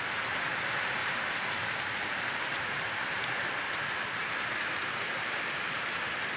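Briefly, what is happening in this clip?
Rain falling steadily, a loud even hiss.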